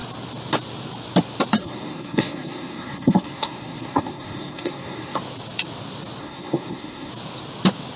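About a dozen faint, irregular clicks and taps from a small glass piece and its bowl being handled, with a sharper click about half a second in and another near the end.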